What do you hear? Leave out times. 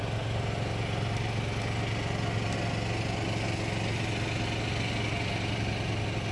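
Golf cart driving along a road: a steady low drone from the cart's motor, with road and wind noise, holding even throughout.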